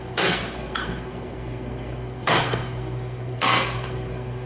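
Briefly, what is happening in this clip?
A heavy knife chops and knocks into a giant bluefin tuna's head.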